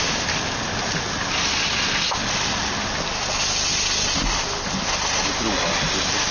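Miniature live-steam locomotive hissing steam from its chimney, the hiss swelling and easing in waves. A single sharp click comes a little under two and a half seconds in.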